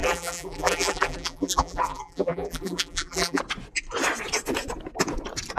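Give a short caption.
A person chewing and lip-smacking tender pork knuckle skin and meat, a dense, continuous run of small smacks and clicks.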